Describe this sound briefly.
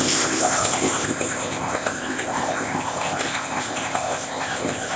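Steady trickle of shallow water running along a small stone-walled irrigation channel.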